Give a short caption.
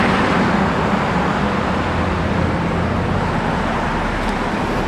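Road traffic: about five cars pass one after another, each swelling and fading.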